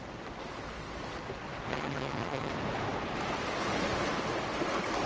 Jizatay, Ponso no Tao - Waves and tides
Small pier, Sound of the waves
Zoom H2n MS +XY